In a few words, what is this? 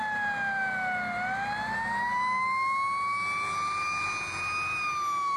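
fire truck siren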